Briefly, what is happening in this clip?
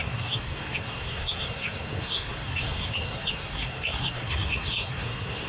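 Cicadas and other insects droning steadily at a high pitch.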